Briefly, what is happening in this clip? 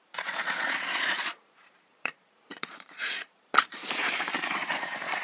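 Hand concrete float scraping over wet, freshly poured concrete in several long strokes, with a few short sharp knocks between them.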